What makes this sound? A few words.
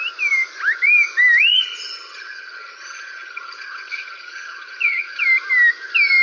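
bird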